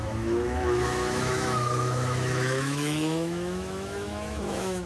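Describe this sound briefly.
A Renault Twingo rally car's engine revving hard.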